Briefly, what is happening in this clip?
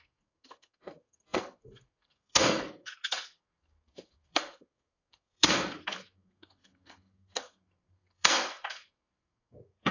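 Truper hand rivet tool setting pop rivets in aluminium angle: light clicks and handling knocks, with sharp snaps as the rivet mandrels break off.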